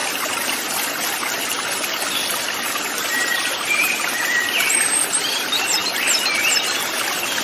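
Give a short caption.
A steady rushing hiss throughout, with short bird chirps scattered over it.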